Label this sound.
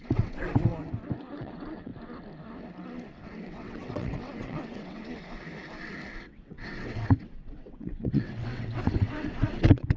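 boat deck knocks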